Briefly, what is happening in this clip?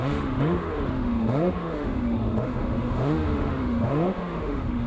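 Mountain snowmobile engine revving up and down over and over as the throttle is worked while riding through deep powder.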